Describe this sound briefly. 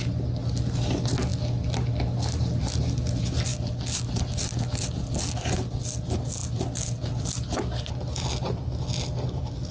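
A felt pad rubbed steadily over the leather of a slipper's upper and sole edge, a soft continuous rubbing.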